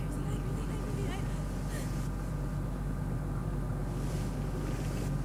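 A steady low rumbling noise with a faint steady hum under it.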